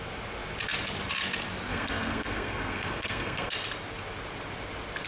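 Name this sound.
handled parts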